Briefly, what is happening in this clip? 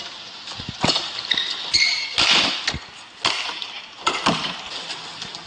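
Badminton rallies.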